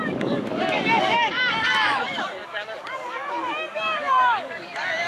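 Indistinct voices of players and sideline spectators calling out across the field, many short shouts overlapping.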